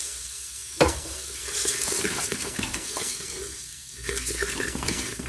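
Uncooked rice sizzling in hot oil in an aluminium pressure cooker as it is poured in and stirred with a wooden spoon, the spoon scraping the rice around the pot. A single sharp knock about a second in.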